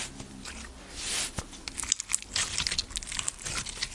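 Translucent slime being squeezed and worked in the hands close to the microphone, giving a dense run of small wet clicks, pops and crackles.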